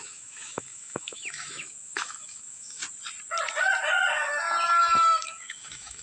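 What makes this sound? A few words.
rooster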